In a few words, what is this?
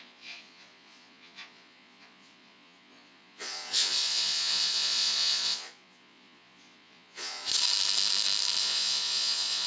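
welder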